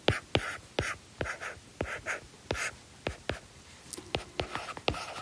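Stylus writing on a tablet: faint, irregular light taps and short scratching strokes.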